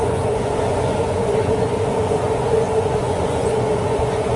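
Siemens C651 metro train running at a steady speed, heard inside the passenger car: a constant rumble of wheels and running gear with a steady mid-pitched hum.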